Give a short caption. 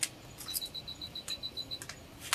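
Sharp cracks and clicks of dry kindling and wood shavings being snapped, knocked and handled with a machete over a fire pit.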